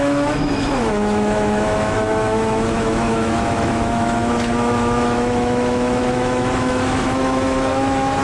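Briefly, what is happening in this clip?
Mazda RX-8 Cup race car's two-rotor rotary engine heard from inside the cabin at full throttle, with wind and road noise.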